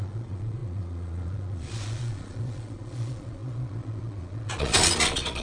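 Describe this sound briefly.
Haughton elevator car travelling, with a steady low hum.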